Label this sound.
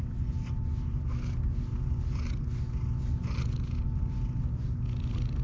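cat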